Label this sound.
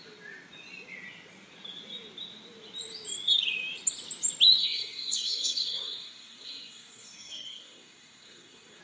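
bird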